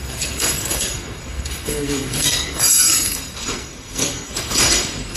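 Metal tools clinking and clanking against a chrome motorcycle handlebar and its clamp as it is fitted: a few separate knocks, the loudest about two and a half seconds in, ringing briefly.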